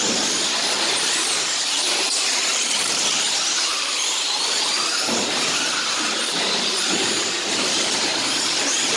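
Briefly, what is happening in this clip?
Radio-controlled 2wd short course trucks racing on a polished concrete floor: electric motors whining and tyres squealing.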